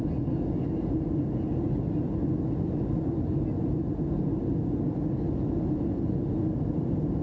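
Steady cabin noise of a Boeing 737 airliner in flight: the even, low drone of its engines and rushing air, unchanging throughout.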